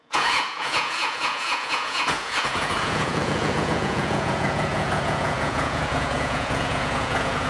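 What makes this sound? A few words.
motorcycle engine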